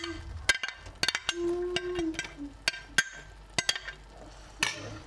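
Sharp metallic clinks and knocks of a utensil striking a stainless steel cooking pot, about a dozen in quick, irregular succession, each with a short ring, thinning out near the end.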